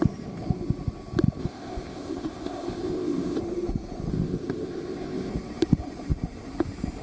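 Underwater pool sound picked up by a camera beneath the surface: a muffled low rumble with irregular clicks and knocks.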